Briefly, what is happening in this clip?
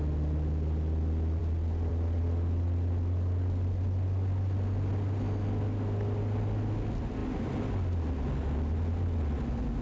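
Mazda Miata's four-cylinder engine through an aftermarket Vici dual exhaust, heard from inside the cabin while driving. The engine note rises as the car accelerates.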